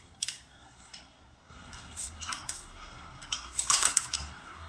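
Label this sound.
hand tools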